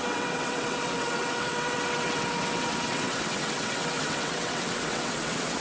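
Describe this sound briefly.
Frick 00 circular sawmill blade cutting through a southern yellow pine log: a loud, steady high hiss of the cut with a ringing blade tone.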